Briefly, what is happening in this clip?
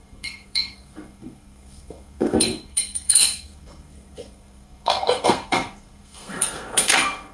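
Metal spoons and a fork clinking and scraping against a ceramic bowl and small saucer as chili sauce is spooned out and cutlery is set down. There are several separate clinks.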